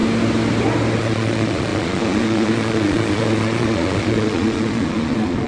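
Subway car standing at a station with its doors open, its ventilation and equipment giving a steady hum. Near the end the sliding doors shut with a single sharp knock.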